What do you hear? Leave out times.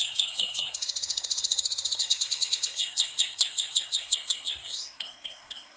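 Songbird singing a long string of fast trilled phrases, each a rapid run of repeated high notes, one phrase after another with short pauses between.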